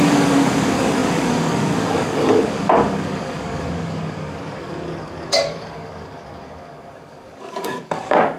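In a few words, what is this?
table saw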